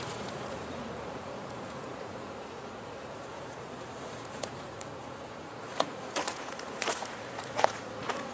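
Honeybees buzzing at an open hive, a faint steady hum. From about four and a half seconds in, a few sharp clicks and scrapes as a metal hive tool pries at the wooden frames.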